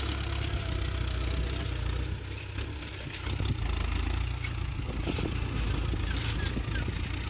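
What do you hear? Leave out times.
Ford 6610 tractor's four-cylinder diesel engine running steadily under load while pulling a disc plough through a field.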